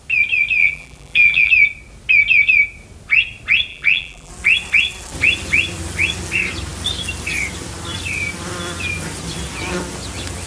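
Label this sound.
bees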